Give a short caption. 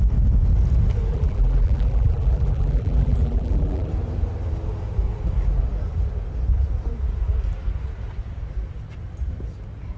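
Wind buffeting the microphone outdoors.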